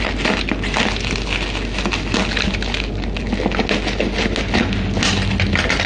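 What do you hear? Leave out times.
Plastic bubble wrap and packing tape around a parcel crinkling and crackling as a utility knife cuts them and hands pull them apart, in many irregular small crackles.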